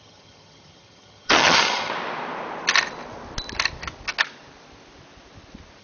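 A single shot from a Marlin 1895 Guide Gun lever-action rifle in .45-70, very loud, with a long echoing tail. A second or two later comes a quick run of sharp metallic clicks as the lever is worked to eject the spent case and chamber the next round.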